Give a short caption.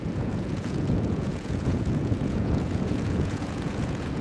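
Heavy rain pouring steadily, a dense hiss of downpour. Later in the stretch, a high, steady whine from the Boeing 777's jet engines comes in faintly and grows as the jet taxis toward the camera.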